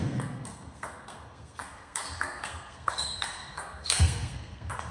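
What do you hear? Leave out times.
Table tennis rally: the plastic ball clicking sharply off the rackets and table in quick succession, with a few heavier thuds in between.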